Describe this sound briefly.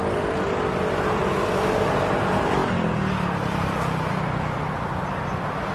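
Road traffic: motor vehicle engines running and passing, their pitch slowly rising and falling over a steady rush of traffic noise.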